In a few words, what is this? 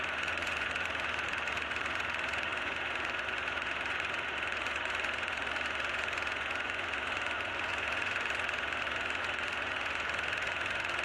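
aircraft engine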